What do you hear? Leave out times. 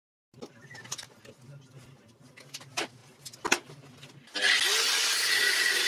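A Parkside angle grinder cuts through square steel bar stock held in a vise.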